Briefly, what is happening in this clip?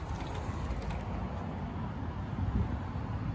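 Road bicycles passing on a tarmac path: tyre noise and light freewheel ticking under heavy wind rumble on the microphone.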